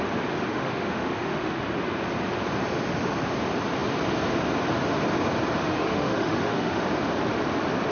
Vauville, France - Waves at Vauville
Waves at Vauville… (Zoom H6)